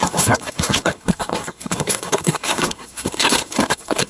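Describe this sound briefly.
Plastic push-pin rivets being pried out of a car's plastic wheel-well liner with a small trim popper tool: a run of irregular clicks, snaps and knocks of the tool against the plastic.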